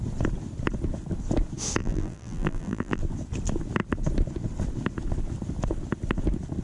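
Low rumble of wind and rubbing on a chest-mounted GoPro, with clicks and knocks as the camera jolts at each step of a hiker walking on a dirt trail, about two steps a second. A brief high hiss about one and a half seconds in.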